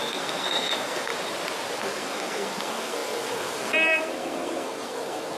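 Steady outdoor noise on a football pitch. A single whistle blast of about a second, typical of a referee's whistle, comes at the start. A short shout from a player comes about three and a half seconds in and is the loudest moment.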